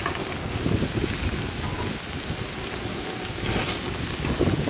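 Marinated sirloin steaks sizzling on a gas grill as a steady hiss, with wind buffeting the microphone as an uneven low rumble.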